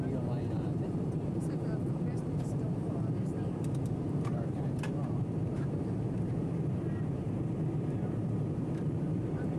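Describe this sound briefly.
Steady cabin noise of a jet airliner in flight: a constant low rush of engines and airflow, with faint voices murmuring at times.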